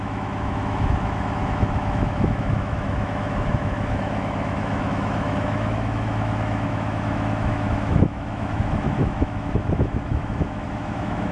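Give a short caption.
Kenworth T800B dump truck's Caterpillar C12 diesel engine running steadily with a thin steady whine over it while the hoist lowers the raised dump body.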